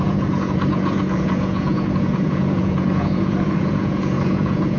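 Small electric motor of a rotating display turntable, running with a steady low hum as it slowly turns.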